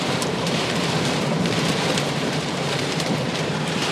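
Heavy rain beating on a car's roof and windows, heard from inside the car: a dense, steady hiss full of sharp taps.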